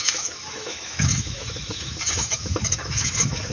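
Footsteps and handling noise from a hand-held phone carried on a walk. A low rumble with irregular knocks sets in just over half a second in, and faint high chirps come and go.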